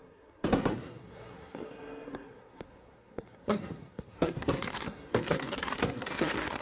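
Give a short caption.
Eurostar 'Loco Loco' compound firework cake firing.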